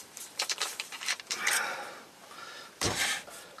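Handling sounds of a cordless drill and a wooden dowel: a few light clicks and a brief rubbing, then a single knock about three seconds in as the drill is set down on the workbench. The drill motor is not running.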